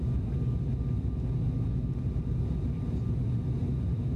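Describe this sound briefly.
Steady rumble of an Embraer 195 jet airliner's GE CF34 turbofans and rushing air, heard from inside the cabin, as it comes in to land.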